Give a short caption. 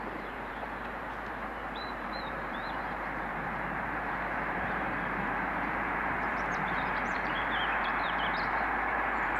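Passenger train approaching along the main line, its running noise growing steadily louder as it nears. Birds chirp over it.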